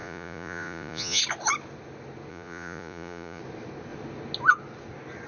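African grey parrot squawking: a quick run of harsh calls with sliding pitch about a second in, then one short, sharp rising call near the end, the loudest.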